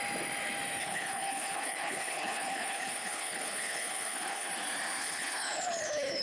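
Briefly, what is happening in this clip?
KingTech K80 model jet turbine running at a steady high whine over a rushing noise.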